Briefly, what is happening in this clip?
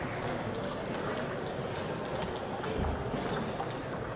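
Table tennis ball clicking repeatedly off bats and the table during rallies, in irregular quick ticks over a constant babble of voices in a large, echoing sports hall.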